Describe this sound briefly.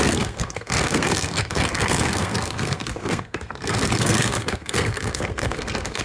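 Close handling noise: irregular crinkling and rustling as a jumbo squishy toy is squeezed and rubbed against the phone, in spells with brief pauses.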